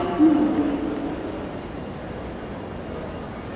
Victoria Line, London, UK - Victoria Station, London.
Arrival and departure announcements at Victoria Station, London. Recorded on a Zoom H2n.
17 August 2017, 12:15